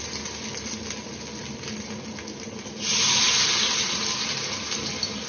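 Hot oil sizzling and crackling in an appe pan as rava (semolina) and vegetable batter fries. About two and a half seconds in, a spoonful of batter goes into a hot oiled cavity and the sizzle jumps suddenly louder, then fades slowly.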